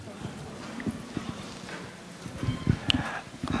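Handheld wireless microphone being handled and passed, giving irregular low thumps and knocks that come thicker and louder near the end.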